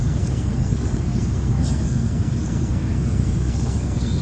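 Outdoor ambience: a steady low rumble, with short, faint, rising high-pitched chirps repeating about twice a second.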